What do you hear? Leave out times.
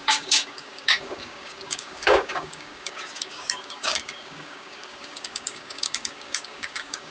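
Irregular plastic and metal clicks and clatter of a laptop being taken apart: the DVD optical drive slid out of its bay and set aside.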